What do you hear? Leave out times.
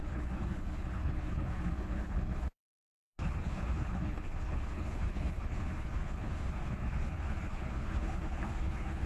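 Steady low drone and road rumble of a moving vehicle heard from inside its cabin, with faint engine tones drifting slowly in pitch.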